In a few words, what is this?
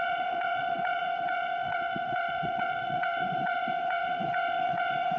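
level crossing bell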